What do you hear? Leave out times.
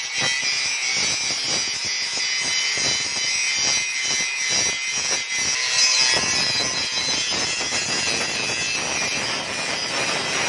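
Angle grinder with an abrasive disc grinding rust off an old steel billhook blade, a steady harsh grinding.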